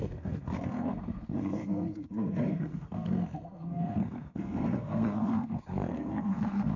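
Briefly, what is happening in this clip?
A lion and a tiger fighting, giving almost unbroken roars and growls with a few brief pauses.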